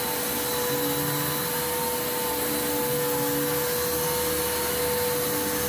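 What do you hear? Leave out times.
Bissell Lift-Off Revolution Turbo upright vacuum cleaner running, a steady motor whine at one pitch over the rush of air, as it is pushed back and forth over carpet and the edge of an area rug.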